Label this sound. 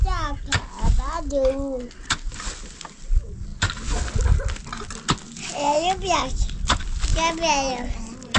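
pickaxe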